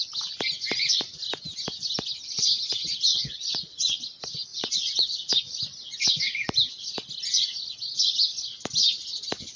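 Small birds chirping steadily in the background, with a string of sharp clicks a few tenths of a second apart.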